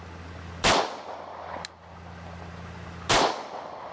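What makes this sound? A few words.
pistol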